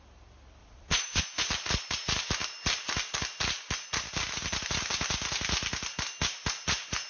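Rapid semi-automatic .22 rimfire rifle fire: a long fast string of some thirty shots over about six seconds, starting about a second in, with a thin ringing tone that hangs on briefly after the last shot.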